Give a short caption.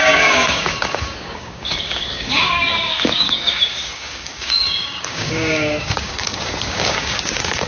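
Zwartbles sheep bleating, call after call, several often overlapping.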